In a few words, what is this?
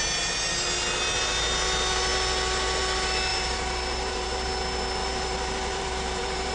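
air pump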